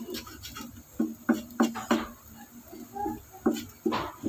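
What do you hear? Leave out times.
A wooden spatula stirring and scraping food in a frying pan, with irregular knocks and taps against the pan.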